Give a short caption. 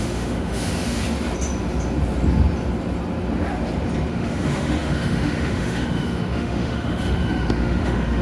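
JR East E217-series commuter train from inside a motor car.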